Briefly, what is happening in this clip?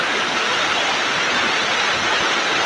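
Waterfall rushing steadily: an even, unbroken roar of falling water with no pauses or separate splashes.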